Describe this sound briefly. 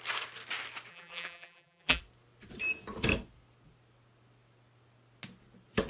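Sheet of heat-transfer paper rustling as it is handled and peeled off a t-shirt on a heat press, in several short stretches.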